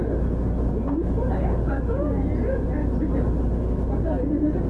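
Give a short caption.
JR Shikoku 7000 series electric train, an unrefurbished car with Hitachi GTO-VVVF drive, running along the line, heard from on board: a steady, loud rumble of wheels and running gear on the rails that keeps an even level throughout.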